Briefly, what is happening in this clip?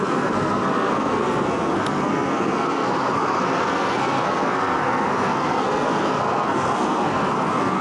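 Steady city street traffic noise.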